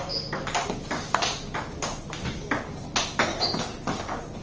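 Table tennis rally: a ping-pong ball clicking off paddles and the table in a quick, irregular run of sharp taps, about four a second.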